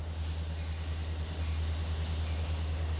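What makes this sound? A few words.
freight train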